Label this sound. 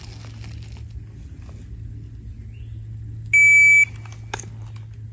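rifle shot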